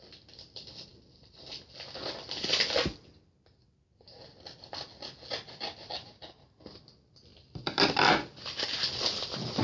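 Plastic mailer envelope rustling, crinkling and tearing as it is handled and ripped open. There is a pause of about a second just after the 3-second mark, and the loudest burst comes about eight seconds in.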